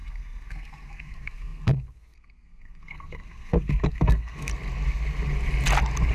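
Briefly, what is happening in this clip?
Rushing water spray and wind buffeting a camera carried in a water-ski pyramid under tow, over a steady low rumble.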